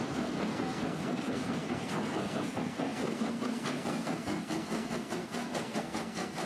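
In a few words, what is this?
train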